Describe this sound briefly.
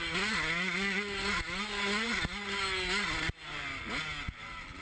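Yamaha YZ125 two-stroke motocross engine ridden hard, revving up and falling back over and over as the throttle is opened and shut.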